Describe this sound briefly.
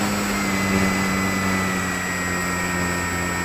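The HobbyKing Walrus glider's electric motor and propeller powering up.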